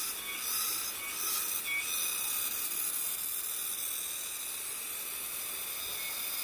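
Shallow mountain stream rushing over rocks and small rapids: a steady hiss, mostly high-pitched.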